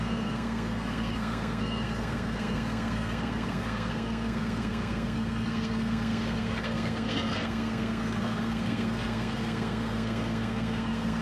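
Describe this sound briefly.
Diesel engine of a HAMAC TS-series tracked skid steer loader running steadily.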